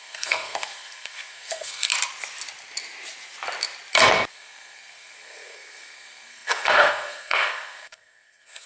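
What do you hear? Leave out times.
A hand tool picks and pries at the old wooden handle stub wedged in a rusty axe eye, giving small clicks and scrapes and a couple of sharp knocks.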